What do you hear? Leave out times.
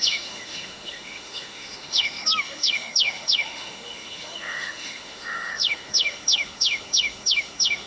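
Common tailorbird calling loudly.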